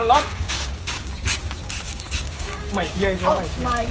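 Burning straw pile crackling with irregular sharp snaps, under voices at the start and again near the end.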